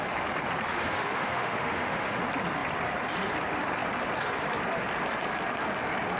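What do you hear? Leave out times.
Starting gun for a 100 m hurdles race.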